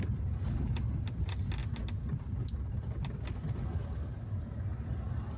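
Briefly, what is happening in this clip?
Road noise inside a moving car: engine and tyres running steadily, with scattered clicks and rattles.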